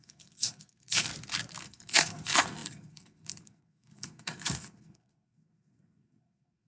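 Donruss baseball card pack wrapper being torn open and crinkled: a run of irregular ripping and rustling over about five seconds.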